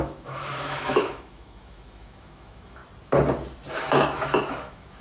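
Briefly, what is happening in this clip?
Kitchenware clattering and knocking as it is put away into kitchen cabinets.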